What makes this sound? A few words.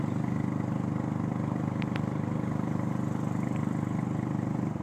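boat engine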